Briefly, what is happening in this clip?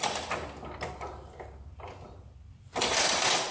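1938 Farmall F-14's four-cylinder engine being hand-cranked with the starting crank.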